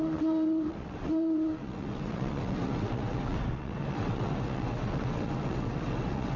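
Horn of a State Railway of Thailand train sounding short warning blasts of one steady note: three in quick succession right at the start, then two more near the end. Between the blasts the train runs slowly with a steady rumble.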